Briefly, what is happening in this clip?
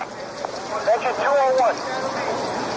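Voices talking in short phrases.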